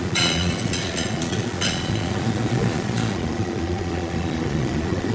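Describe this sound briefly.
Restaurant room noise: a steady low rumble of air handling and distant murmur.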